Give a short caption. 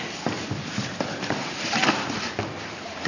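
Two fighters grappling on a wooden floor: irregular thuds and scuffling as bodies and padded gloves hit and slide on the boards.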